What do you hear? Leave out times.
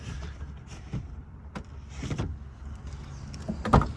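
Handling noises in a minivan's cabin: scattered rustling and a few short knocks.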